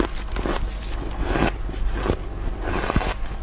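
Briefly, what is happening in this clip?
Close-miked biting and chewing of refrozen shaved ice: an irregular run of sharp crunches, many in quick succession, as a compacted icy block is bitten into and crushed between the teeth.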